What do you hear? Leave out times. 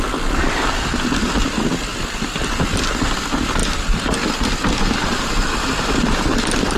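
Mountain bike being ridden downhill over a loose, rocky dirt trail: tyres crunching on dirt and stones, the bike knocking and rattling over the rocks, and a low rumble of wind on the microphone.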